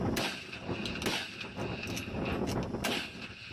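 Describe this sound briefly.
Rifle shots on a firing line at irregular intervals: about six loud cracks, some louder than others, with fainter shots in between.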